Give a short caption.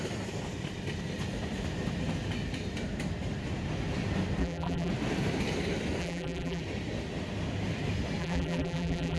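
Long CN freight train of covered hopper cars rolling past close by: a steady rumble with the wheels clicking over the rail joints.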